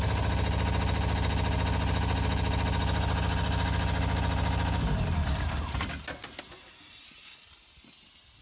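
Deutz diesel engine of an Ingersoll Rand P130WD mobile screw compressor running steadily, then shut off about four and a half seconds in and running down to a stop, with a few sharp clicks as it stops.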